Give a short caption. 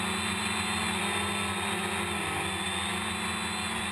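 Gaui 330X quadcopter's electric motors and propellers running, heard from its onboard camera.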